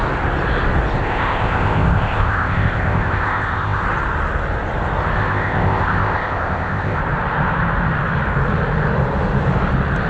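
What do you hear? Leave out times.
Etihad Airbus A380's four turbofan engines running at taxi power as the jet rolls slowly past.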